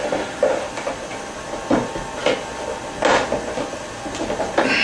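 Scattered light clicks and handling noise from hands fitting a cable into a plastic Romex box, with one sharper click a little over three seconds in.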